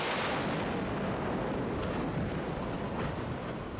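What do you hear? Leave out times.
Explosive charges fire in a sudden loud blast, and the steel girder spans of a concrete-decked bridge come down in a long, loud crashing rumble with a few sharper cracks through it.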